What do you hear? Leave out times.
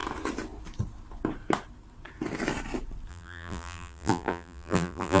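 Serrated knife slicing and scraping through packing tape on a cardboard box, in short, irregular strokes.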